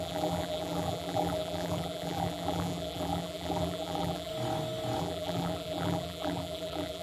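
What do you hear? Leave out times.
Vintage Ajax horizontal milling machine taking a cut in aluminium with a 5-inch cutter at about 100 RPM, its spindle driven by a three-phase 8-pole motor on a VFD at 75 Hz. It runs with a steady tone and a regular pulsing from the cut.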